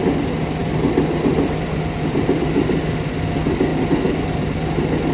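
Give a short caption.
A train passing at a Japanese level crossing.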